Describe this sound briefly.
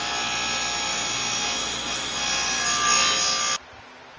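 Power saw cutting through wood, running steadily with a whining tone.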